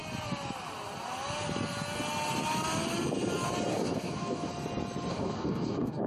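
Electric motor and propeller of an RC microlight trike whining in flight, the pitch dipping about a second in, then rising and holding steady. Gusty wind rumbles on the microphone throughout.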